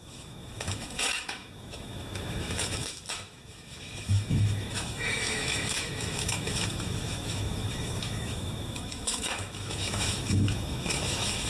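Foam packing strips being pulled out of a cardboard box, rubbing and scraping against the cardboard, with rustling and a scatter of sharp clicks and light knocks.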